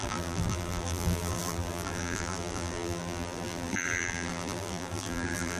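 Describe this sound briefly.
Nylon paracord being handled and pulled through a weave by hand.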